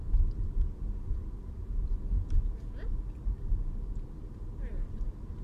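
Low, continuous rumble of a car heard from inside its cabin.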